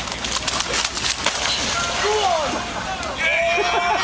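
A man's running footsteps slapping through wet mud as he sprints and dives onto a muddy water slide, a quick run of sharp slaps in the first second and a half. Onlookers' voices and calls follow in the second half.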